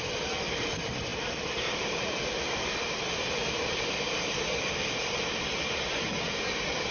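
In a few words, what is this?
diesel locomotive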